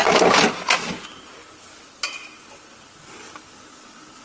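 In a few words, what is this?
cable clips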